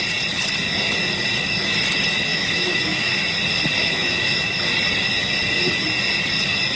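Steady chorus of insects in the bush, several high pitches held without a break, over a faint even hiss.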